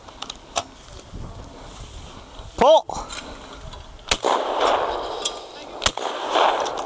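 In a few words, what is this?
shotgun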